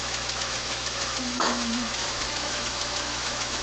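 Room tone of an empty room: a steady hiss with a low electrical hum, broken by one sharp click about one and a half seconds in.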